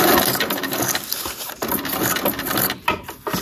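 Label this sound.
sewing machine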